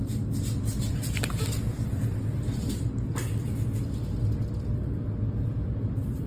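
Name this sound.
rumble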